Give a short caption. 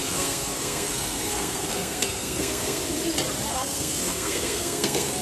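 Chili, garlic and fermented soybean paste frying in oil in a wok, sizzling steadily while a metal spatula stirs and scrapes the pan with occasional clicks.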